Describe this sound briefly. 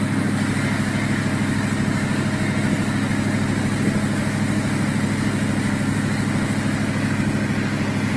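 Tigé wakesurf boat's inboard engine running steadily under way at surfing speed, a constant low drone, with the hiss of the churning wake above it.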